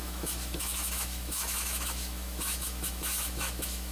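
Sharpie permanent marker writing on paper in many short, irregular strokes. A steady low electrical hum runs underneath.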